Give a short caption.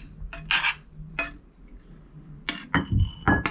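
Metal spoon scraping and clinking against a stainless steel saucepan while couscous is spooned out of it, a series of sharp clinks and scrapes, some leaving the pan ringing briefly.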